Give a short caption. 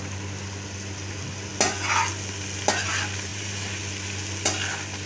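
Chopped vegetables sizzling in oil in a metal pan.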